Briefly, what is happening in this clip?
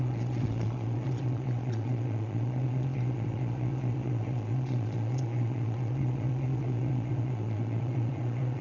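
Soft squishing, crinkling and small clicks of fingers peeling lanzones fruit over a plastic bag, over a steady low hum.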